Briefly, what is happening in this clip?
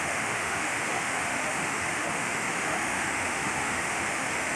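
Creek water rushing over a small rocky cascade: a steady, even rush of falling water.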